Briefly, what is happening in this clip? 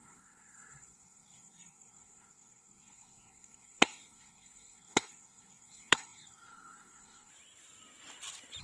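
A flock of parrots calling with short, scattered screechy chirps, over a steady high-pitched hum.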